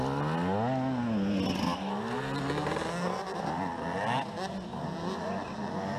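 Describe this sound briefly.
Motocross bike's engine revving hard, its pitch climbing and dropping again and again as the throttle opens and closes.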